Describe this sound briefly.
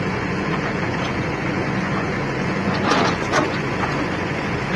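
Diesel engines of a backhoe loader and a tracked excavator running steadily under load, with a few sharp metallic knocks as the machines work.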